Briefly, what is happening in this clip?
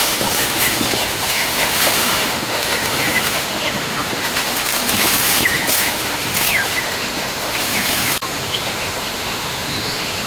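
Chickens clucking quietly, with short bursts of rustling noise in between.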